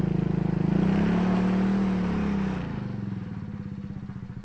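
Engine of a 110cc quad (ATV) revving up and down, then dropping to a lower, steadier run about three seconds in.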